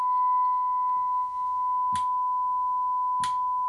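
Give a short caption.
Steady 1 kHz sine test tone played through a Fender Excelsior tube amp.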